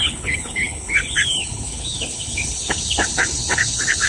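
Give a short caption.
Backyard flock of ducks and chickens calling: a busy run of short, high chirping calls.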